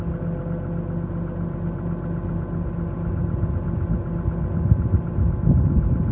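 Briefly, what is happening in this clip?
A 2009 Ford F-750XL bucket truck's engine running steadily while the aerial boom is being moved.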